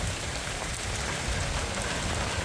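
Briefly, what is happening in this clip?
Heavy rain falling steadily: an even hiss of drops striking the ground and roofs, with scattered sharp ticks of single drops.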